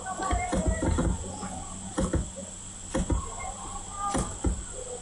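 Computer mouse clicking during a document scroll: several sharp clicks, roughly one a second, over a steady low electrical hum.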